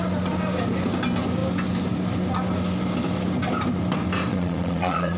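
Diced vegetables sizzling in a carbon-steel wok over a high gas flame, with a metal ladle scraping and clicking against the wok as they are stir-fried. A steady low hum runs underneath.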